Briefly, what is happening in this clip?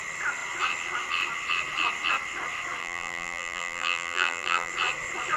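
Frogs calling in short, irregular notes over a steady high-pitched trill, like a night-time frog and insect chorus.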